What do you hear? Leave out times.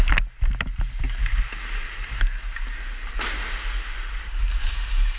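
Hockey skate blades scraping and carving across the ice, heard through a helmet-mounted GoPro with a low wind rumble on the microphone.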